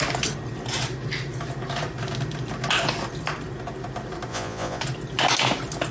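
A plastic water bottle screwed onto a Sawyer Squeeze filter is squeezed by hand, giving scattered sharp plastic clicks and crinkles, with a louder burst of crackling near the end.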